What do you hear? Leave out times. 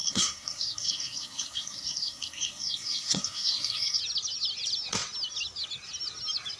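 Long-handled digging hoe chopping into dry, hard earth.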